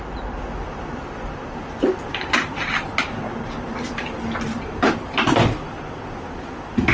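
A few sharp clicks and knocks from a small drink bottle being handled and set down on a desk, the loudest ones about four and a half to five and a half seconds in and another about six and a half seconds in.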